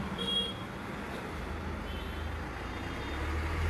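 School bus engine running at low speed as the bus draws up close, over passing road traffic. Its low rumble grows louder toward the end.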